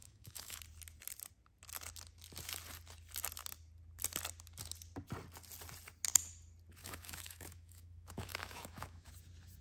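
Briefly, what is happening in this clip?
Plastic packaging and bubble-wrap pouches rustling and crinkling as they are handled in a cardboard mailer box, in short irregular spells.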